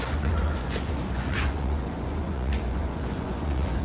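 Crickets singing in one steady, high, unbroken trill, over a low hum, with a short knock right at the start.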